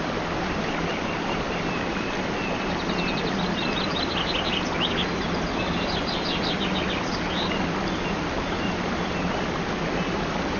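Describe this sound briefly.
Nature ambience: a steady rushing like running water, with songbirds trilling in short rapid runs of high notes several times. A low steady hum runs underneath.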